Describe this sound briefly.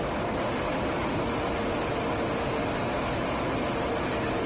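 Steady drone of aircraft engines and rushing airflow in flight.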